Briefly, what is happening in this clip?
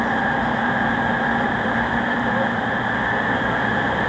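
Running noise inside a JR East 209 series 500 electric train's motor car with GTO-inverter traction, moving at a steady pace through a tunnel: an even wheel-and-rail rumble with several steady motor and gear tones and no marked change.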